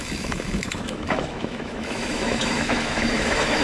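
Mountain bike rolling down a dirt trail: knobby tyres on packed dirt and roots make a steady rumble, with a few sharp clicks and knocks from the bike in the first half. It grows louder as the bike picks up speed.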